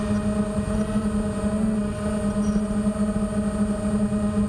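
Nighthawk 280 FPV quadcopter's brushless motors and propellers whining at a steady throttle, heard through the quad's own onboard camera.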